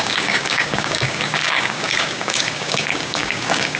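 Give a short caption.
Three-week-old Husky–Malamute puppies eating water-softened kibble off a plate, their first solid food: many quick, wet chewing and licking clicks.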